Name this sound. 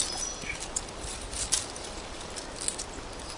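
rustling bushes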